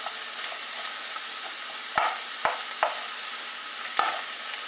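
Green beans and onions sizzling in butter in a pot while a wooden spoon stirs them, the spoon knocking sharply against the pot about five times.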